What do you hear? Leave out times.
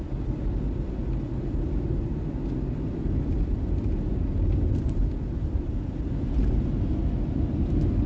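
Steady low rumble of a vehicle driving on a wet highway, engine and tyre noise heard from inside the cab.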